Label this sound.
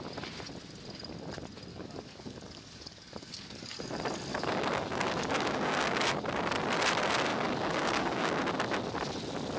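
wind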